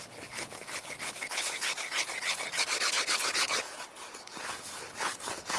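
Wooden hand-drill spindle scraped back and forth against a flat stone to shape it, a fast rasping rub of about four strokes a second. It stops abruptly near the end.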